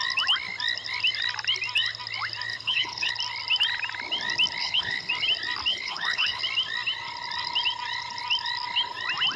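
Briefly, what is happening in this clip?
A dense night chorus of frogs: many short, high chirping calls overlapping without pause.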